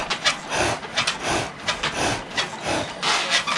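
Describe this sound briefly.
Turning tool cutting green silver birch on a pole lathe.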